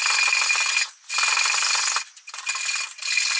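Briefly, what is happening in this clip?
Japanese pull saw cutting into a thick block of hardwood: a rasping hiss in repeated strokes, broken by short pauses.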